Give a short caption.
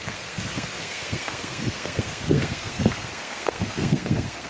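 Wind and rustling noise on a handheld phone's microphone: a steady hiss with irregular low rumbling gusts.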